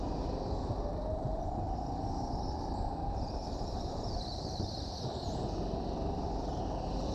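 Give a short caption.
Go-kart running at speed, heard from the driver's seat.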